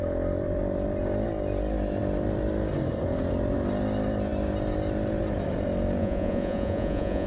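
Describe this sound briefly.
Motorcycle engine running steadily under way.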